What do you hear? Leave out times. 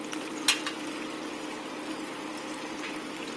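Hog maw deep-frying in hot vegetable oil in a cast-iron skillet: a steady bubbling sizzle that is dying down, a sign the hog maw is nearly done.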